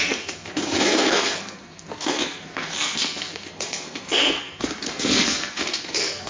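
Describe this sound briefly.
Plastic model toy trains crunching and cracking under leather cowboy boots, a dense, irregular run of sharp snaps and crackles of breaking plastic.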